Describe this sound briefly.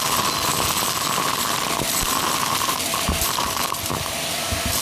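Hart vacuum running, its wand sucking up small hard and papery bits from carpet: dense irregular clicking and crackling as the pieces rattle up the tube, over the motor's steady whine, which shifts between two pitches now and then.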